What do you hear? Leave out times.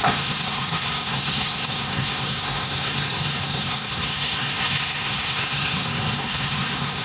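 Pacific saury frying in sesame oil in a frying pan, a steady sizzle.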